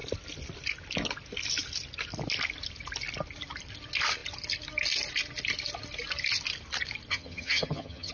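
Irregular drips and small splashes in shallow muddy water, a few sharp ones every second.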